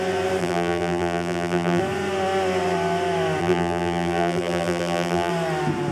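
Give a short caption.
Gas chainsaw cutting into a standing tree trunk, the engine pitch wavering up and down as the chain bites into the wood.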